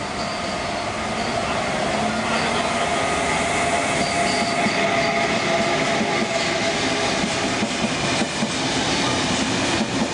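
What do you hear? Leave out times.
KTT through train of double-deck coaches with its electric locomotive at the rear running through the station at speed.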